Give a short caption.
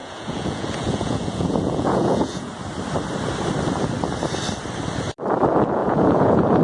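Wind buffeting the phone's microphone over the wash of surf breaking on a sandy beach.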